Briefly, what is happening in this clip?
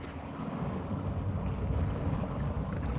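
Stingray 606ZP speedboat's modified 4.3 V6 engine running.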